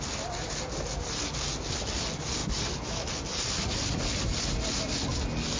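An open-cell roller on a pole being pushed back and forth through Tuff Coat rubber-crumb non-skid coating on a boat's engine cover. It makes a gritty, hissing scrape that swells and fades with each stroke.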